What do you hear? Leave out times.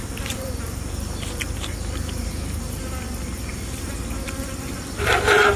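Insects buzzing in an open field.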